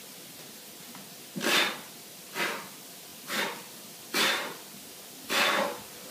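A man breathing out hard with each push-up: five short, forceful exhalations about a second apart, starting about one and a half seconds in.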